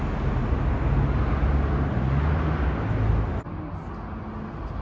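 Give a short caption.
Outdoor city traffic noise.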